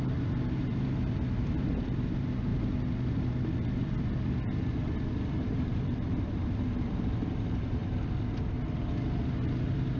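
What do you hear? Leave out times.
1982 Honda GL500 Interstate's water-cooled V-twin engine running steadily under the rider while cruising along an open road.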